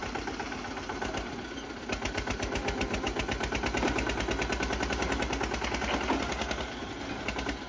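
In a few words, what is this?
tractor engine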